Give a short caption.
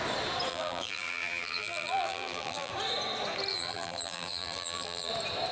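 Basketball game in a large gym: steady chatter from players and spectators echoing in the hall, with a basketball bouncing on the hardwood floor.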